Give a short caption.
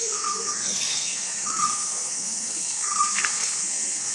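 A steady, high-pitched insect chorus of crickets or cicadas.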